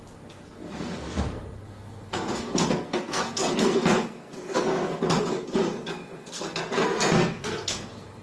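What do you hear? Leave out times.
Kitchen clatter of dishes and cupboards being handled: a quick run of clinks and knocks.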